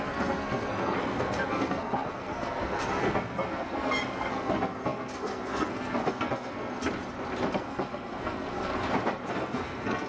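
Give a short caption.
Onboard running sound of a JR West 117 series 300-subseries electric train, heard inside motor car MoHa 116-312 between stations. Steady running noise with a low motor and gear hum, and wheels clicking over rail joints.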